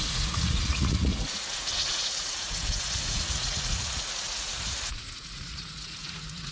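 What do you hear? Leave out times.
Battered bluefish pieces frying in a skillet of hot oil, a steady sizzle.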